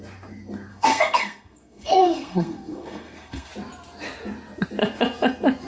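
A person's laughter: a short breathy, cough-like burst about half a second in, a brief voiced sound a second later, and a run of quick laughing pulses near the end.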